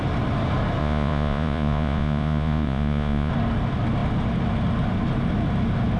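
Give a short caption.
An engine runs steadily under a continuous rumble.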